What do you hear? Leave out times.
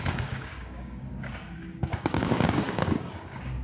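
Aerial fireworks shells bursting in the sky.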